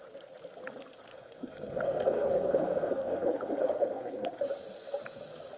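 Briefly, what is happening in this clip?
Scuba diver breathing on a regulator underwater.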